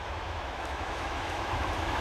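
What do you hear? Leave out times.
Class 37 diesel locomotive and test train approaching and passing close at speed: the engine and rolling noise build up.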